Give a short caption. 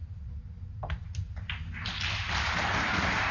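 Snooker balls clicking sharply as a shot is played.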